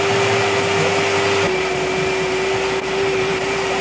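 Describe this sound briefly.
Wet/dry shop vacuum running steadily with a constant motor whine, its hose drawing dust from the work on a plywood baffle plate.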